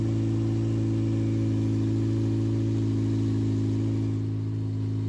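Acura RSX Type-S's 2.0-litre four-cylinder engine running at a steady speed, slightly quieter for the last second or so.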